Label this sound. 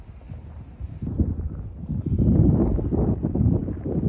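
wind noise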